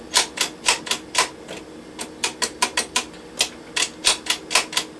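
About twenty sharp mechanical clicks in quick, uneven succession from an Adams Rite 4300 electrified deadlatch and its momentary push-button switch as the button is pressed and released over and over.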